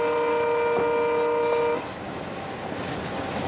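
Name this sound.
train horn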